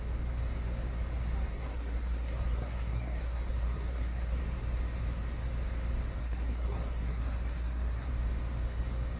民安里, Taipei City - Small park
Temporary nature of the small park, Traffic Sound, Binaural recordings, Zoom H4n+ Soundman OKM II